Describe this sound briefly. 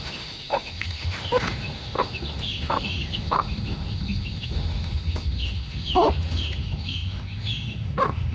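Gamefowl hen clucking in short single clucks while her chicks peep constantly in high, falling cheeps.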